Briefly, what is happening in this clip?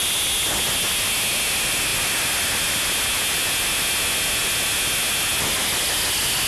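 Harsh noise wall recording: an unbroken, loud wall of static hiss.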